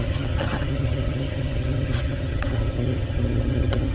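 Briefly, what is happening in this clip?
2008 Infiniti G35's 3.5-litre V6 idling with a steady low rumble, heard from inside the cabin, run after an oil change to circulate the fresh oil before the level is rechecked.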